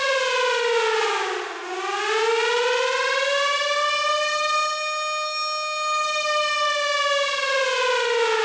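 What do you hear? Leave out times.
Air-raid siren wailing: its tone holds high.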